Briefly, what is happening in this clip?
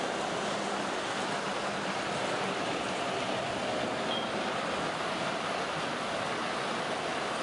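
MTH Premier O gauge streamlined passenger cars rolling along model track close by: a steady rushing rumble of metal wheels on rail that runs on evenly.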